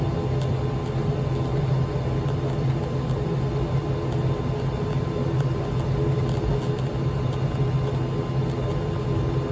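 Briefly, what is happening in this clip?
ATR 42-500 turboprop's Pratt & Whitney PW127E engine and six-bladed propeller running at taxi power, heard from inside the cabin beside the propeller: a loud, steady low drone with a hum over it.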